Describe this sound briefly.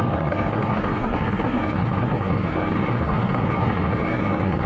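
Honda Dio scooter engine running steadily at an even speed.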